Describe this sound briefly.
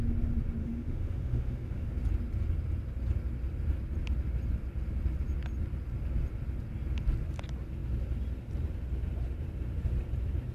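Steady low rumble of a moving passenger coach's engine and tyres heard from inside the cabin.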